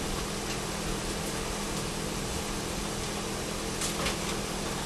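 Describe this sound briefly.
Eggs being stirred in a cast iron skillet with a silicone spatula, which scrapes and taps the pan a few times, over a steady hum.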